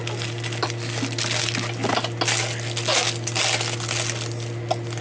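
Crinkling and rustling in irregular bursts as makeup supplies are handled, busiest in the middle.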